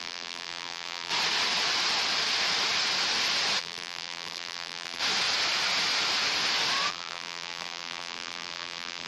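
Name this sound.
rain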